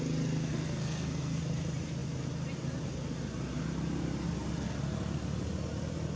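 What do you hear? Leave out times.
A constant loud rumble like road traffic, with indistinct voices running through it.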